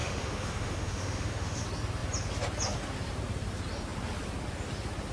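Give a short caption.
Outdoor woodland ambience: a steady low rumble and hiss.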